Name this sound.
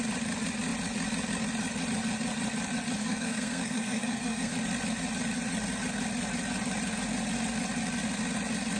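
radial engine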